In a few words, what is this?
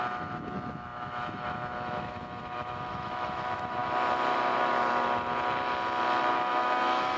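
paramotor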